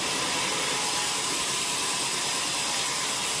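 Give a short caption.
Horizontal band sawmill running steadily, its blade cutting through a wet teak log: a dense, even hiss of sawing with a steady whine on top.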